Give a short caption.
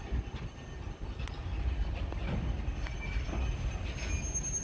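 Railroad caboose rolling along the track, heard from inside its cupola as a steady low rumble.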